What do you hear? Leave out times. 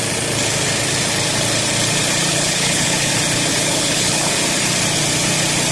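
Electric sewing machine running fast and steadily as it stitches free-hand satin-stitch embroidery on fabric held in a hoop.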